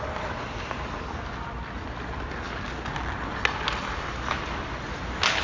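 Ice hockey game play in a rink: a steady hiss of skates on the ice, a few sharp clicks about two-thirds of the way in, and a louder burst of scraping noise near the end.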